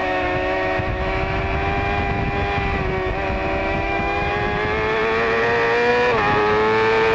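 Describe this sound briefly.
Yamaha middleweight race bike's engine running hard at high revs, its pitch sinking and climbing with throttle and gear changes.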